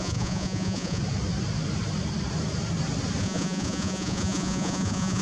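Steady rushing outdoor background noise: a low rumble under a high, even hiss, with no distinct calls or knocks.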